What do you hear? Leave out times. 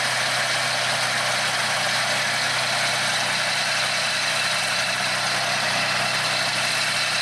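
Honda GX690 V-twin engine on a swing-blade sawmill running steadily while its circular blade cuts a tallowwood hardwood log.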